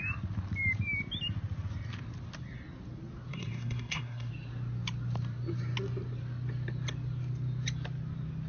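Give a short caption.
White-rumped shamas giving short chirping calls.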